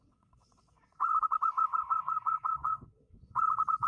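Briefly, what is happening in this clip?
Zebra dove (perkutut) calling.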